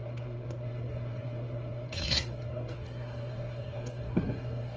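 Duct tape being worked onto a steel hitch ball mount by hand: one short rasp of tape ripping about two seconds in, then a small knock near the end, over a steady hum.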